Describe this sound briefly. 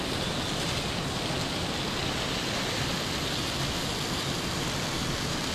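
Steady outdoor background noise.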